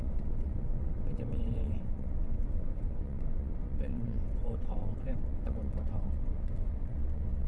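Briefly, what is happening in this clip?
Steady low rumble of road and engine noise inside a moving car's cabin. A man's voice speaks briefly a few times over it.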